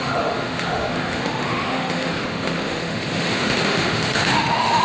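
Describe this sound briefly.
Several riding lawn mower engines running and revving together.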